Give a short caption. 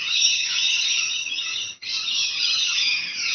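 Many small birds chirping and twittering at once in a dense chorus.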